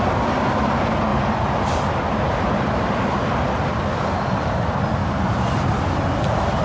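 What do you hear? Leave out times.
Steady outdoor hum of road traffic.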